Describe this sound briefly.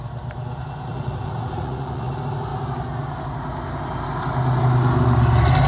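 1972 Ford Mustang Mach 1's 351 Cleveland V8 running through dual Flowmaster Super 44 mufflers as the car drives past.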